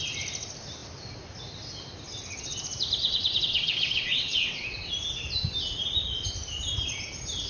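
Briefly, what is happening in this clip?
Birds singing.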